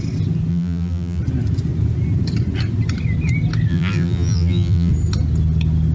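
Birds chirping faintly over a steady low rumble, with a few sharp clicks in the middle.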